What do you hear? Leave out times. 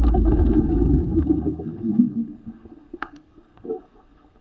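Swimming-pool water heard from underwater: muffled churning and bubbling as swimmers move near the camera.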